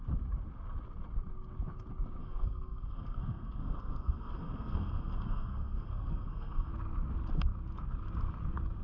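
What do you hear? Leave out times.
Mountain bike ridden along a dirt singletrack: a steady rumble of tyres on dirt and stones, with irregular small rattles and clicks from the bike over bumps, and wind buffeting the microphone.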